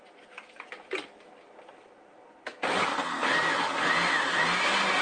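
A few light knocks as the lid goes back on a countertop blender, then about three seconds in the blender motor starts and runs steadily at full speed, churning frozen fruit and ice.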